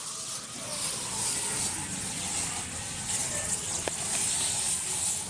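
Aerosol spray can spraying in one long, continuous hiss.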